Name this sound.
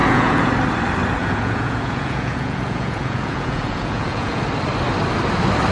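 traffic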